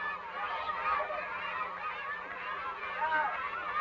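A crowd of children shouting and cheering, many high voices overlapping, over a faint steady low hum.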